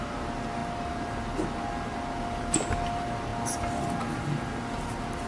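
Steady hum with a few light clicks and rustles as vegetables and cilantro are handled beside the switched-off blender.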